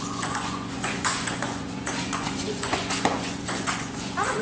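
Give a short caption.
Table tennis rally.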